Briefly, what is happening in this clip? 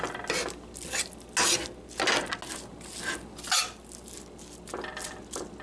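A metal utensil scraping and knocking against a stainless steel frying pan in irregular strokes, as it breaks up ground venison and stirs it with chopped onions and peppers.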